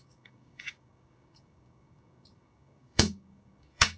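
Plastic Lego bricks being pressed together by hand: a few faint clicks, then two sharp, loud snaps about three and four seconds in.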